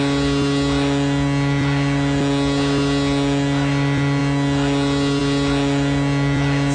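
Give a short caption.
Kahlenberg KM-135 air horn sounding one long, steady goal-horn blast: a deep, loud tone with a rich stack of overtones that holds without a break.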